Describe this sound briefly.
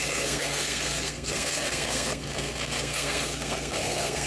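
Close-miked eating of a McDonald's Big Mac: a few faint clicks.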